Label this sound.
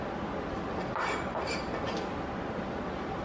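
knife chopping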